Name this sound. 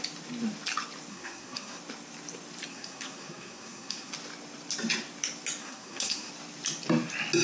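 cutlery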